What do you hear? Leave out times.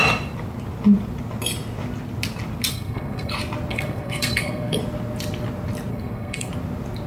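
Fork and chopsticks clinking and scraping against a ceramic plate while twirling spaghetti: a scatter of sharp clicks.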